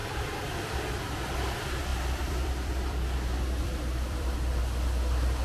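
Sportfishing boat's engine running steadily at trolling speed, a low drone under the rushing wash of the wake behind the stern.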